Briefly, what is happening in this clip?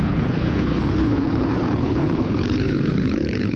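Motocross bike engine under hard riding, heard from a camera on the bike: the revs climb and drop again and again as the rider accelerates, shifts and rolls off.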